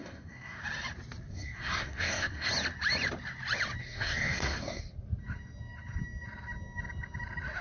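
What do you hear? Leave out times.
RC rock crawler's electric motor and gearbox whining, rising and falling in pitch with the throttle as the truck climbs rock.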